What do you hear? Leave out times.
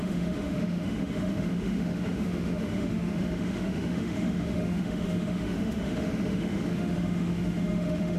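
Steady cabin noise inside a Boeing 737-800 taxiing, its CFM56-7B engines running at low taxi power, with a steady low hum and a fainter higher tone over it.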